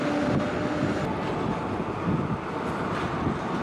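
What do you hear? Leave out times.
City buses pulling away and passing in street traffic, their engine and drive notes rising and falling in pitch as they move off and change speed.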